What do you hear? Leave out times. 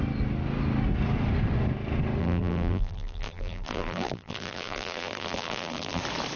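A zero-turn riding mower's engine runs steadily.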